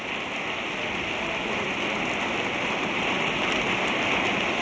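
Large audience applauding steadily, growing slightly louder toward the end.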